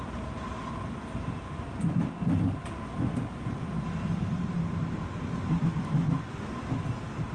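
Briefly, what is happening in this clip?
Inside a London Underground Jubilee line 1996 Tube Stock train running at speed: a steady low rumble of wheels on rail.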